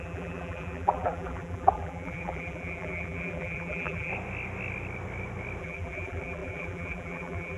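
Night-time chorus of calling animals: a high, steady trill that pulses a few times a second, briefly dropping out about half a second in. Two short clicks stand out about a half and one and a half seconds in, over a faint low hum.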